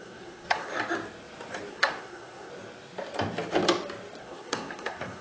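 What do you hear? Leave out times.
Scattered small clicks and taps from hands working at the needle and presser-foot area of a Janome Green 19 sewing machine while threading the upper thread, irregular and without the steady run of the machine stitching.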